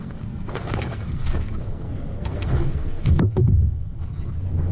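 A chain pickerel being fought and landed from a small aluminum boat: a series of knocks and splashes, with heavy thumps on the hull about halfway through and again just before the end as the fish is swung aboard.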